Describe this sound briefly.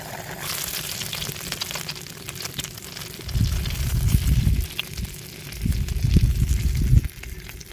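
Meat skewers sizzling in a closed hot-sandwich pan over a camping gas stove, a steady frying hiss.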